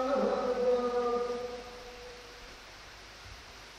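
Chanting voice holding long, slowly sliding notes that fade out just under two seconds in, leaving faint hiss.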